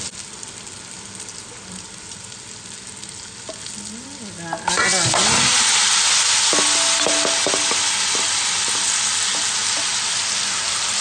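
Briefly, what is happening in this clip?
Garlic and curry powder sizzling in hot olive oil, stirred with a wooden spoon that knocks now and then on the pot.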